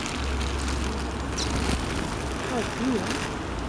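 Outdoor background of a steady low traffic rumble that fades about two seconds in, with faint voices of people. A single short high house sparrow chirp about one and a half seconds in.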